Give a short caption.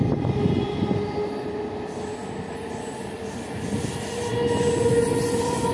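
Electric multiple-unit local train running past close by.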